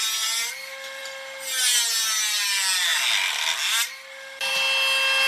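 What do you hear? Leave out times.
Hitachi combination woodworking machine running with a steady hum while boards are fed through its planer cutters.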